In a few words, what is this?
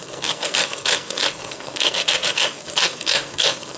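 spoon stirring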